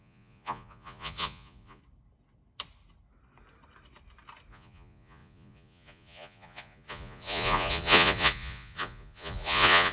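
Cordless drill-driver running in two short bursts near the end, driving screws that fasten a plastic cover over a skid steer door latch. A few light clicks from handling the parts come before it.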